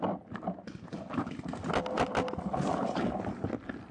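Hurried footsteps crunching on gravel, with irregular sharp knocks and scraping throughout.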